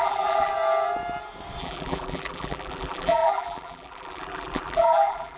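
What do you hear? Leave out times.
WDM-3A diesel locomotive's horn.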